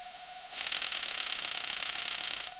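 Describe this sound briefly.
Model two-cylinder single-acting steam engine running on compressed air, its hand-worked valve changing the flow.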